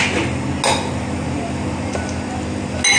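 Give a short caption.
A hand squishing and mixing thick gram-flour pakora batter with sliced potato, onion and spinach in a glass bowl, with three sharp clinks against the glass.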